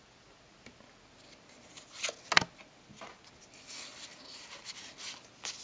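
Pokémon trading cards handled in the hand: a run of light rustles and crisp clicks as the cards are slid and shuffled through. The loudest click comes about two and a half seconds in.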